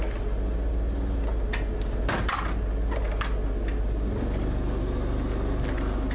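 Propane forklift engine running while it drags a welder-generator on a wooden pallet across asphalt, its pitch creeping up in the second half. Sharp knocks and clanks come several times as the pallet and tow line are jerked along.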